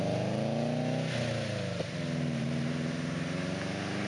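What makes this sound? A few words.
car exhaust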